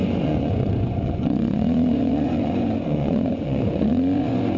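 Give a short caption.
Dirt bike engine being ridden, its pitch rising and falling again and again as the throttle is worked.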